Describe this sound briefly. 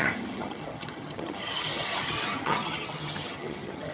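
Felt-tip marker drawing on paper at a desk.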